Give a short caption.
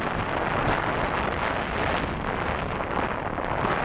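Loud rush of wind on the camera's microphone as a mountain bike descends a dirt trail at speed, with tyre and frame clatter over the rough ground.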